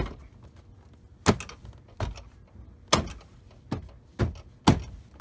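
Hand blows on the lower trim panel of a Jaguar X300 XJ6 door: eight sharp knocks at uneven intervals as the panel's plastic push fasteners are pressed home into the door.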